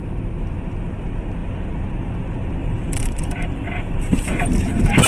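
Steady road and engine rumble of a car driving on a highway, heard from inside the cabin. A few light clicks come in after about three seconds, and near the end a sudden loud crash-like noise breaks in.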